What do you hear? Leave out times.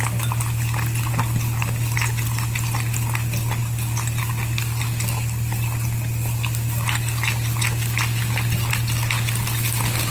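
Shetland sheepdog eating from a ceramic bowl while lying down: faint chewing with many small irregular clicks, over a steady low hum.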